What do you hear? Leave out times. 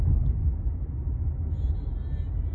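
Steady low rumble.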